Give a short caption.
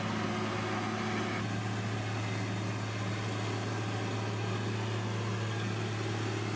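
Diesel engine of a Dresser motor grader running steadily as the grader works the dirt, with a constant low hum.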